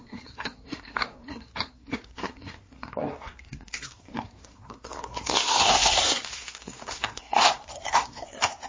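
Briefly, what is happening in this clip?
Close-miked eating: a crusty garlic baguette being bitten and chewed, with crisp crunches and wet mouth sounds throughout and a couple of louder, longer crunching spells.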